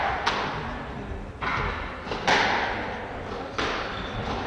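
Squash rally: the ball being struck by rackets and hitting the court walls. It makes sharp cracks with echoing tails, about five of them, roughly one a second.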